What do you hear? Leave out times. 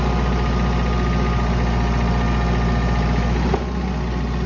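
Engine of the machine lifting a heavy pile of lumber offcuts, running steadily with a deep hum.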